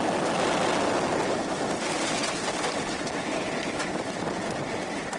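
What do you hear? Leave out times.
Loud steady rush of wind and driving rain.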